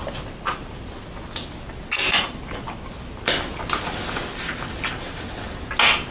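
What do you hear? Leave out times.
A man chewing french fries close to the microphone: wet mouth smacks and chewing sounds at irregular moments.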